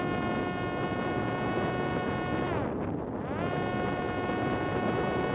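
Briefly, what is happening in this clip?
Parrot Disco fixed-wing drone's electric motor and propeller whining at a steady high pitch on high power, over heavy wind noise on the microphone.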